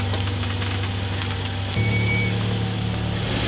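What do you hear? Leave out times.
Station wagon's engine running steadily.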